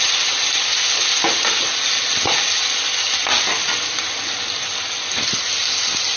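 Onions, green peas, curry leaves and green chillies sizzling in hot oil in a kadhai, with a steady hiss. A spatula scrapes and knocks against the pan a few times in the first half.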